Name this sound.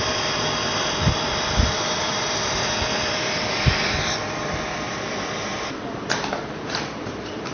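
hair dryer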